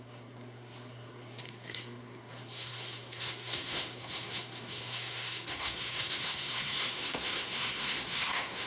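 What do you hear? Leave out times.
Filleting a pigfish with a thin knife on a plastic cutting board: small scrapes and clicks of the blade along the fish.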